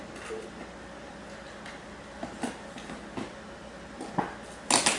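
Small clicks and taps of a plastic drone radio controller being handled while a screwdriver opens its battery cover, with a louder pair of sharp clicks about five seconds in.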